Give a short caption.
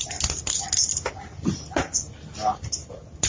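Large-animal castration bander being worked by hand to tighten the band around a young bull's scrotum.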